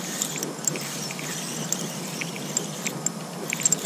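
Daiwa Legalis LT 3000 spinning reel being cranked to bring in a fish after a bite: a soft steady whir with faint, scattered small ticks.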